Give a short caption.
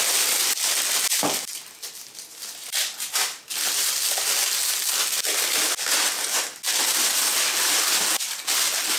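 Plastic packaging bag crinkling and rustling as a monitor stand part is unwrapped by hand, with irregular sharper crackles.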